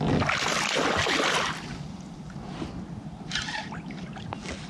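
A hooked largemouth bass splashing and thrashing at the water's surface during the first second and a half, then quieter water with a short splash about three and a half seconds in.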